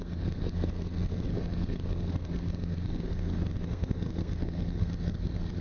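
Weight-shift trike's engine and propeller running steadily in flight, a constant low drone.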